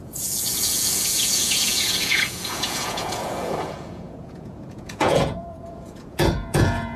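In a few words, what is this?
quenching hiss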